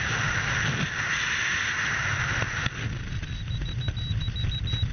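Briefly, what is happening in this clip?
Wind rushing over the camera microphone in skydiving freefall, a steady loud rush with a strong hiss.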